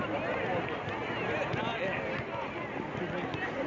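Many overlapping voices across an open soccer field: players and sideline spectators calling and shouting, none clearly picked out, with a few sharp knocks among them.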